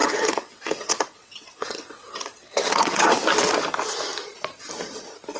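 Handling noise from a plastic RC car remote: irregular clicks, scrapes and rustling as its battery cover is opened to reach the AA cells and the multimeter test leads are picked up.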